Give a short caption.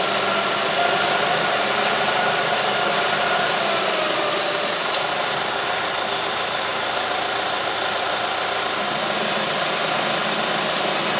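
Farm tractor engine running steadily while it powers a forwarder trailer's hydraulic log loader, with a whine that rises and falls as the crane works.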